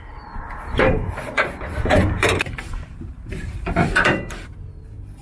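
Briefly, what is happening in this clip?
Scattered knocks, clunks and rustles of hands grabbing and moving wiring and hoses in an RV's generator bay, with several sharp knocks among them.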